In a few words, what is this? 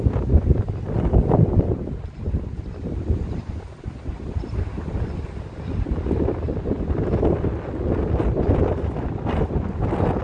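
wind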